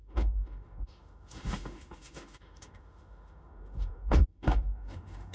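Car door opening and shutting, heard from inside the cabin, with several thumps as someone climbs into the seat. The loudest thump comes just before four and a half seconds in.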